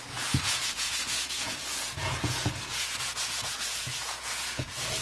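A rag rubbing oil into the underside of a wooden stool seat and its legs: repeated scratchy wiping strokes, with a few light knocks.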